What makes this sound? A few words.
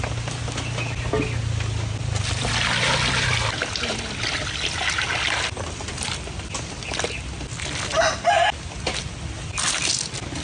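rooster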